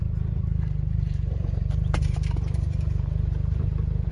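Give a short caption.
A car's engine rumbles steadily while its tyre presses and rolls over spiky squishy rubber balls on asphalt.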